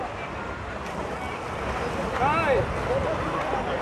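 Splashing of swimmers racing butterfly in a pool, as a steady wash of water noise. A voice calls out briefly about two and a half seconds in.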